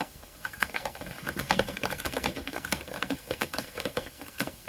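A cat making quick, irregular clicking and scratching sounds up close, several a second, for about four and a half seconds.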